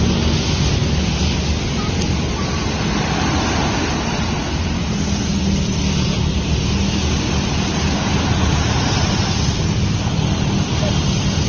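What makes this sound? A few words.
engine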